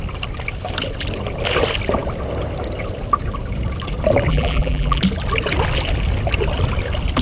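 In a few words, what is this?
kayak paddle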